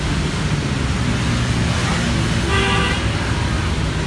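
Steady low rumble of street traffic. About three seconds in, a brief pitched tone sounds over it.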